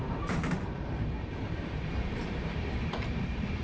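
Passenger train coach running on the track with a steady low rumble. About half a second in there is a sharp metal knock as the dustbin's swinging flap falls shut.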